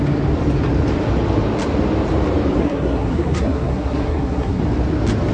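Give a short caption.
Escalator running with a steady low rumble and a constant hum, with faint scattered clicks.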